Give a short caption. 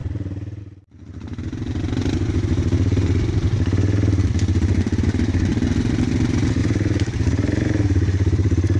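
Quad (ATV) engine running while riding off-road, its note rising and falling with the throttle, with some clatter.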